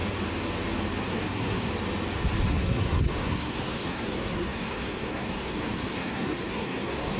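Crickets chirping steadily in the background, a continuous high trill. A few soft, low handling knocks come about two to three seconds in as hands work the slip-on exhaust muffler.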